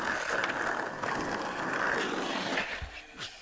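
Skateboard wheels rolling over rough asphalt close by, a dense steady grinding rumble that stops about three seconds in with a low knock, followed by a few light clicks.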